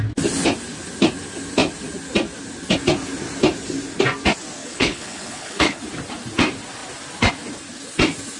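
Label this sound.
hammer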